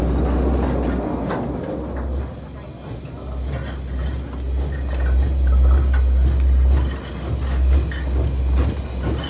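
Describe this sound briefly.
Narrow-gauge Porter steam locomotive passing close by.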